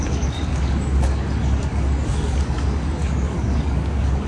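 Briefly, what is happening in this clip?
City street traffic: a steady low rumble of passing vehicles.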